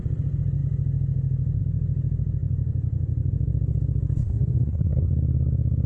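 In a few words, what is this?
motorcycle engine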